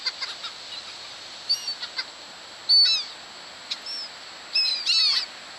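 A flock of gulls calling: scattered short calls, loudest about three seconds in and again around five seconds in, over a steady background hiss.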